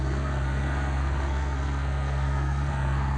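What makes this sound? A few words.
construction machine engine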